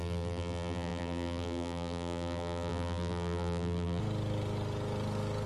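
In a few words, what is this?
lawn mower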